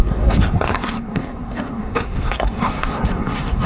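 Skateboard on concrete: several sharp clacks of the board, about a second in, twice more near the middle and once near the end, over a low wheel rumble that dies down in between.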